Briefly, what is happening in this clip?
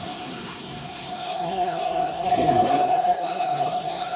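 Plastic corrugated pipe extrusion line running: a steady machine hum carrying a constant whine.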